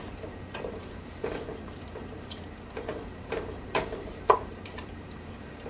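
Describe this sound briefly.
A wooden spoon stirring soup in a stainless steel stockpot: faint sloshing of liquid, with soft, irregular knocks of the spoon against the pot.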